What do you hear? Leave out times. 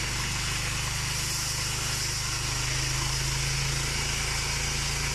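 Homemade band sawmill running on its small engine, the band blade sawing lengthwise through a Paulownia log in one continuous pass.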